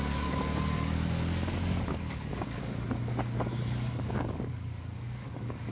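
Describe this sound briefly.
Auto-rickshaw's engine running in city traffic, heard from inside the open cab, its pitch rising and falling as it speeds up and slows, over steady road noise.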